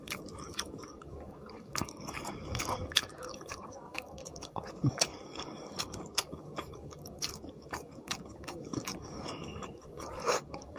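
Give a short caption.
A person chewing a mouthful of fish curry and rice, with frequent irregular sharp clicks from the mouth.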